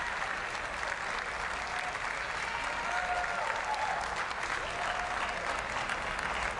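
Large arena audience clapping steadily, with a few short cheers from the crowd.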